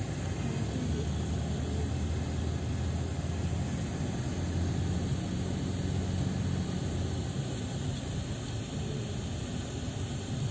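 Engine and road noise heard from inside a moving vehicle's cabin: a steady low drone that swells slightly midway.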